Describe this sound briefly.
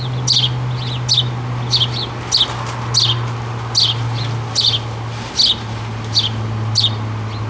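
House sparrow chirping.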